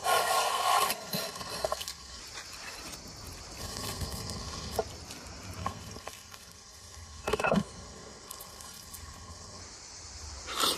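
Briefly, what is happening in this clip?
Cleaver cutting through a crispy breaded fried chicken sandwich on a wooden board.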